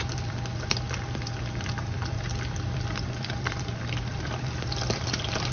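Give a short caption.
Breaded pork cutlets shallow-frying in hot oil in a nonstick frying pan: a steady crackling sizzle with scattered sharp pops.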